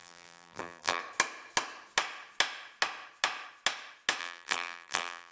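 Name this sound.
mallet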